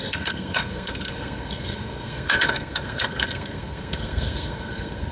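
Scattered metallic clicks and clinks of a small hand socket wrench tightening a motorcycle's oil cooler bracket bolt, the loudest about two and a half seconds in.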